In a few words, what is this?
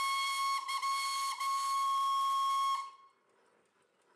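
steam roller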